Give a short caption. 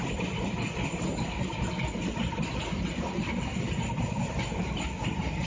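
Diesel train running along the track, heard from the open end of a carriage. Its wheels on the rails make a steady rumble throughout.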